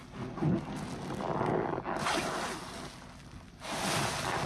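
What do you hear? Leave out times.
A soapy kitchen sponge squeezed by gloved hands in a basin of thick JOY dish-soap lather: wet squelching and crackling of suds.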